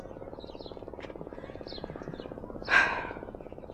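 Small birds chirping in the background: short, high calls scattered throughout, over a faint steady hum, with one louder sound about three seconds in.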